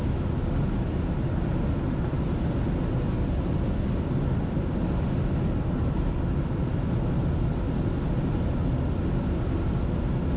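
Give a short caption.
Steady low rumble of a car driving at highway speed, heard from inside the cabin: road and engine noise with no change throughout.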